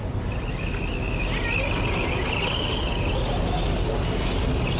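Arrma Senton 4x4 RC truck being driven at a distance: a high whine from its electric motor and drivetrain wavers up and down in pitch as the throttle is worked. It comes in about half a second in and grows stronger toward the end.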